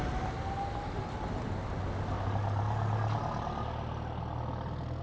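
A low, steady hum with a faint higher tone above it, slowly fading near the end.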